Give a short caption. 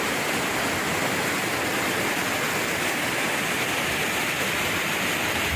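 Steady rushing of a small mountain waterfall tumbling over rocks, a continuous even hiss.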